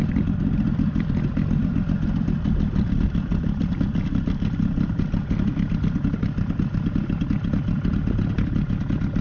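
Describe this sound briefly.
Small outboard motor on an inflatable dinghy running steadily under way.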